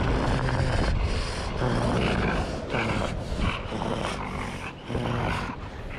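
A dog growling and grumbling in several short low bouts.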